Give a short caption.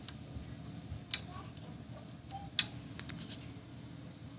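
Plastic LEGO pieces of a Millennium Falcon model clicking and tapping as they are handled: a scatter of short sharp clicks.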